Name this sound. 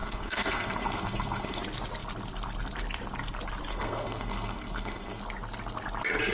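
cooking pot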